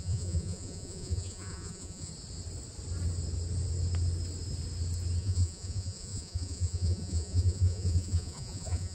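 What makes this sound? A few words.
insects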